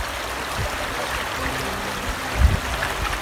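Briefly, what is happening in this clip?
Shallow water of the North Fork of the Virgin River rushing and rippling over rocks, a steady hiss. A few low thumps on the microphone.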